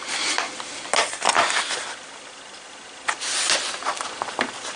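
Clicks, knocks and rustling as the plastic housing of a small one-handed battery chainsaw is handled and opened up: a few sharp clicks in a cluster about a second in and another near four seconds.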